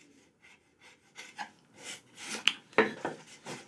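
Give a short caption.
Bench chisel held flat, paring thin shavings off the floor of a rebate in a wooden board: a quick series of short, faint scraping cuts.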